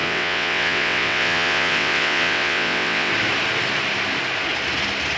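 HO-scale model trains running on the layout: a steady rolling hiss of wheels on track with a faint motor hum, swelling slightly in the middle.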